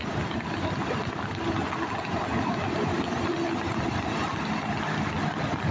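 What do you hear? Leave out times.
Steady rush of floodwater pouring across a road, with a vehicle engine running underneath it.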